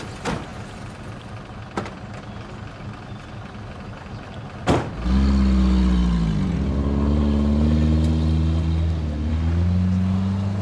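A car engine heard over a low rumble, with a few sharp knocks. After a loud knock about four and a half seconds in, the engine comes in much louder and runs on, its pitch rising and falling.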